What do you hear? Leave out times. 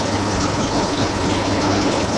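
Oil sizzling and crackling in frying pans as patties fry, under a steady low hum.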